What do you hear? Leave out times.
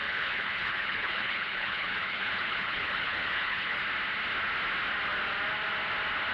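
Small drone's electric motors and propellers heard from the camera on board: a loud, steady whir with faint pitches that waver slightly as the craft holds and turns.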